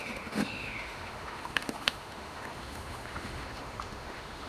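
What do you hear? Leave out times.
Knife blade cutting and scraping through gaffer tape on a cardboard box over a steady hiss.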